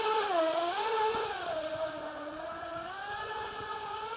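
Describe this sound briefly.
Feilun FT011 RC speedboat's 4S brushless motor whining, its pitch rising and falling with the throttle and dipping sharply several times before climbing again.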